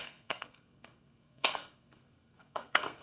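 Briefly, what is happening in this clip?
An AR-15 rifle being handled as a magazine is pulled from and pushed back into the magazine well: a dozen or so sharp metallic clicks and clacks in irregular groups.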